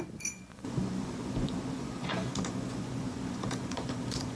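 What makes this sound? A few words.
keyboard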